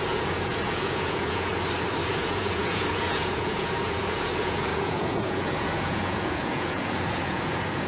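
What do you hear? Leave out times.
Steady engine and rotor noise of a helicopter heard from inside its passenger cabin: an even drone with a low hum and a faint steady whine above it.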